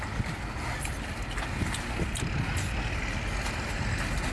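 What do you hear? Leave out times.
Steady low wind rumble buffeting the microphone outdoors, with a few faint small smacks of eating mixed in.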